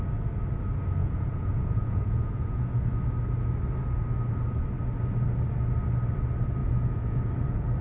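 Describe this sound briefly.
Steady road noise of a vehicle cruising at highway speed, heard from inside the cabin: a constant low drone of engine and tyres.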